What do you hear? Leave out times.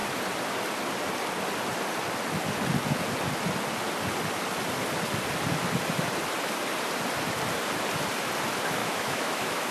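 Steady rushing of water over rocks in a shallow mountain stream by a small waterfall, with a few brief low bumps.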